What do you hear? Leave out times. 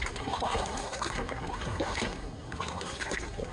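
Kayak paddling on calm water: the paddle blades dip in and out with irregular splashes and drips.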